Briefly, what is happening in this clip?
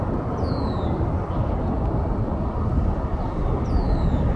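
Steady outdoor city background rumble, mostly distant traffic.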